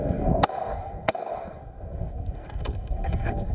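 Two shotgun shots, the first about half a second in and the second under a second later, over steady rustling of dry grass and brush underfoot.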